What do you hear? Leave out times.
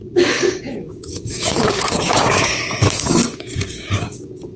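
Rustling and rubbing noise from a hand working close to the microphone, in two bursts.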